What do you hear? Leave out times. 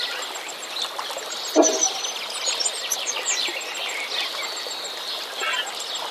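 Birds chirping and twittering throughout.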